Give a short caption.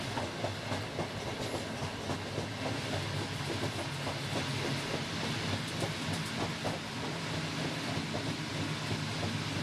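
Passenger train's wheels running over the rails, heard from the rear cab, with dense rolling noise.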